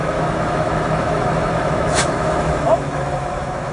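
LiAZ-677 bus's V8 petrol engine idling while its air compressor charges the air tanks to about 8 atm. About halfway through, the KAMAZ air pressure cut-off valve trips with a short sharp puff of air, and the running sound then drops slightly as the compressor unloads and vents to the atmosphere instead of the tanks.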